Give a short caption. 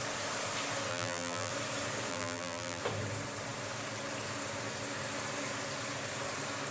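Rotary glass-bottle washing machine running: water jets hissing as they spray into the inverted bottles, over a steady mechanical hum.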